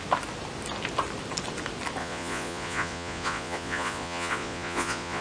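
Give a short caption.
A Kai Ken dog slowly chewing a Purina Dentalife dental chew: irregular crunches and clicks of its teeth on the chew.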